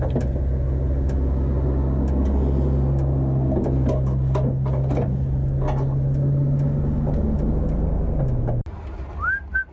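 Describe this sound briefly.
Turbocharged Renault Clio race car's engine idling steadily, heard inside the stripped cabin, with scattered clicks and knocks.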